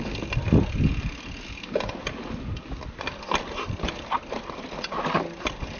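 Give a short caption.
Hardtail mountain bike ridden along a dirt trail: tyres rolling over the ground, with the chain and frame rattling and knocking over bumps and a few heavier thumps.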